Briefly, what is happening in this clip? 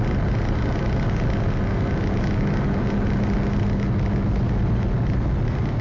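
Renault Mégane R26's turbocharged four-cylinder engine pulling hard at high speed, heard from inside the cabin.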